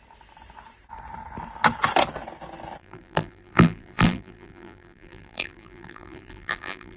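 An egg tapped a few times against the rim of a miniature steel pot to crack it, three sharp knocks with the middle one the loudest. Softer handling clicks and rustling come before the knocks, and a couple of light clicks follow as the shell is pulled open.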